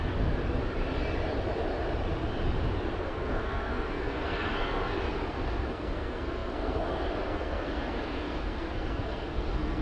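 Jet airliner engines running steadily, a continuous rumble and hiss that swells slightly about halfway through.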